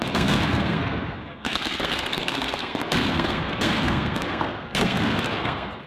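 Mascletà firecrackers (masclets) exploding at ground level in a loud, unbroken barrage of rapid blasts. Fresh surges of explosions start about half a second, one and a half, three and a half and four and a half seconds in.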